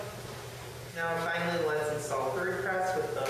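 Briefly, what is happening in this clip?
Speech only: a man talking.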